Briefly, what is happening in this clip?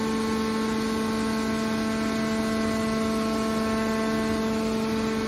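Hydraulic power unit of an industrial scrap metal baler giving a steady whine, one unchanging pitch with overtones, while its hydraulic cylinder swings the baling chamber's lid shut.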